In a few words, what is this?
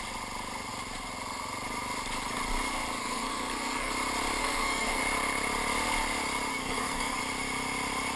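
motorcycle engine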